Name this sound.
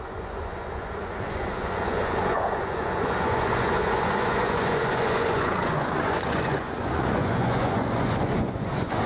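diesel locomotive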